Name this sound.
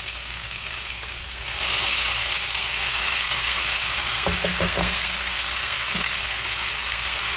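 frying pan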